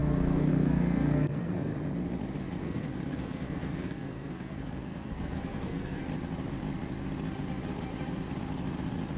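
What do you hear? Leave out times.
Troy-Bilt Vortex 2890 three-stage snowblower running steadily while it throws snow, with a steady engine drone and rumble.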